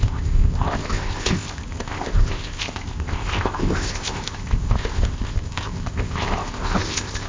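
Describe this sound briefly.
Wind rumbling on the microphone, with water lapping and frequent small knocks and splashes against a kayak's hull.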